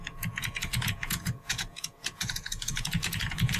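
Fast, irregular keystrokes on a computer keyboard as a line of code is typed.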